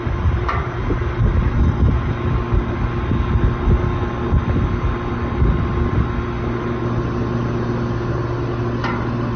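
Outdoor condensing unit of a 2001 York central air conditioner running: the compressor and condenser fan make a steady hum with a whoosh of moving air, and uneven low rumbles underneath.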